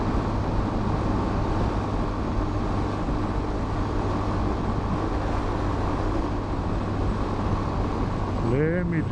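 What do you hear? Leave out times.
Yamaha Fazer 250 single-cylinder engine running steadily at highway cruising speed, under a loud, unbroken rush of wind and road noise on the rider's camera microphone.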